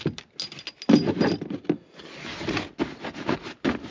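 Metal tools clinking and knocking as they are packed into an under-floor storage well, then a fabric tool bag rustling as it is pressed down on top.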